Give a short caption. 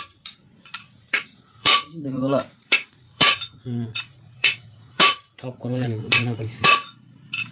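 Hammer blows on a steel drift rod held against a ball bearing's outer race, driving the bearing into the hub of a Kubota harvester's cast-iron tension pulley.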